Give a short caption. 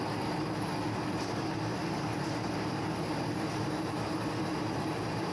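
Wet wire-drawing machine running: a steady, loud mechanical din with a constant low hum as its capstans turn and pull steel wire through the dies in a soapy lubricant bath.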